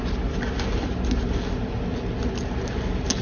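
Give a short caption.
A few small, sharp clicks and scrapes of a paper clip picking at the metal set screw in the Delrin body of a drysuit P-valve, working it loose, over a steady low hum.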